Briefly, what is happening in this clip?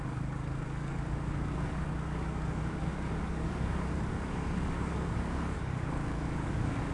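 Royal Enfield Hunter 350's single-cylinder engine running at a steady pace, mixed with road and wind noise on the moving bike.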